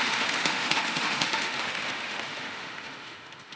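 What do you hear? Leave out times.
Crowd applauding.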